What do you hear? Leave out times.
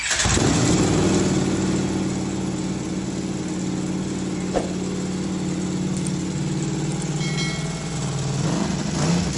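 Ducati Panigale V4 SP2's 1103 cc V4 engine, breathing through an Arrow aftermarket exhaust with the catalytic converter removed, idling.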